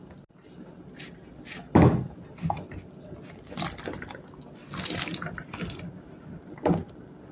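Diced potatoes tipped from a plastic colander into a pot of broth: a sharp thump about two seconds in, then scattered knocks and a cluster of splashes around five seconds in as the cubes drop into the liquid.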